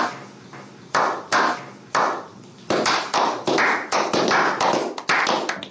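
A slow clap: a few single hand claps spaced about a second apart, then more people join in and the clapping quickens into a patter of applause from about two and a half seconds in.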